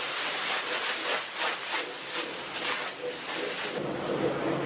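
Water hissing and sizzling on a hot dosa griddle as it is scrubbed with a stick broom in quick, repeated strokes. About four seconds in, the hiss drops away and a duller, lower kitchen noise takes over.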